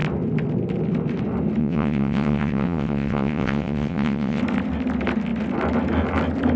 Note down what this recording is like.
A stormy night at Taubanesentralen, which use to serve as the central machine hub of the transport wires carrying coal from the surrounding mines. Recorded with contact mics.